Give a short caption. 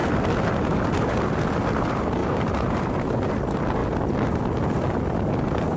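Steady wind noise buffeting the microphone of a phone held out from a moving motorcycle, covering any engine sound.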